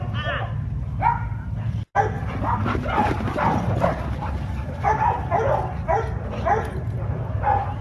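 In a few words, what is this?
dog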